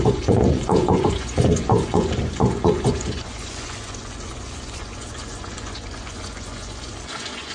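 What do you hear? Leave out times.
Cherry tomatoes sizzling and spitting loudly in hot oil in a cast-iron frying pan.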